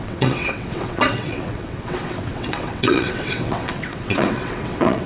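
A metal fork clinking and scraping against a ceramic plate as noodles are picked up: several short, light taps spread out, separated by quiet.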